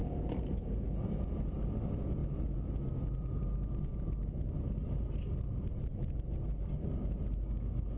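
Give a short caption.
Interior sound of a 2003 Subaru Forester's flat-four engine and tyres while driving, a steady low rumble with road noise. The engine note rises and falls a few times as the car accelerates and eases off through the bends.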